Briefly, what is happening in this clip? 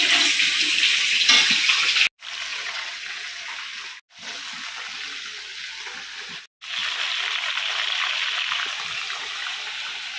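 Chicken pieces deep-frying in hot oil in a steel wok, a steady loud sizzle.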